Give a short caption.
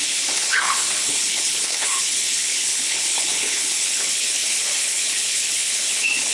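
Thermoforming machine running with a steady loud hiss.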